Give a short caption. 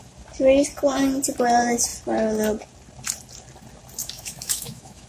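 A stainless steel pot of water at a gentle boil, parboiling beef bones and flank.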